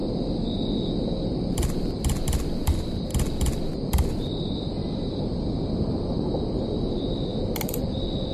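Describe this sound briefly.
Computer mouse clicking.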